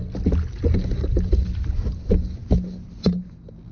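A landing net worked in the water beside a fishing boat's hull: water sloshing and splashing, with several short sharp knocks of the net against the boat over a steady low rumble.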